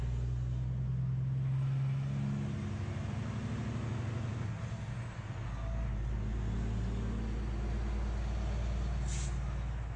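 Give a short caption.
Semi truck's diesel engine running during a slow U-turn.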